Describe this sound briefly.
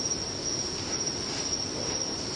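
A steady, unbroken high-pitched chorus of insects chirring, over low background noise, with a few faint ticks.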